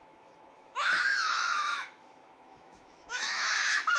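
A toddler's two high-pitched, excited shrieks of play, each about a second long, the second one near the end.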